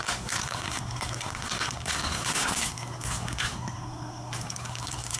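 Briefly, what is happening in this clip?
Clear plastic bag and thin plastic wrapping crinkling and rustling in irregular crackly bursts as sunglasses are unwrapped by hand.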